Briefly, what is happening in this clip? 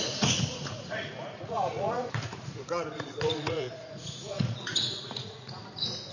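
Basketballs bouncing on a hardwood gym floor, with sneakers squeaking and players calling out indistinctly in a large gym.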